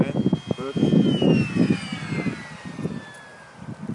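High-pitched whine of a Multiplex Funjet Ultra's electric motor and pusher prop. It holds steady, then falls in pitch and fades over a couple of seconds as the jet comes in low. Gusty wind buffets the microphone underneath.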